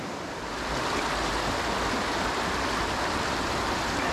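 Shallow, rocky mountain stream rushing over stones in a riffle: a steady hiss of moving water that grows louder about a second in.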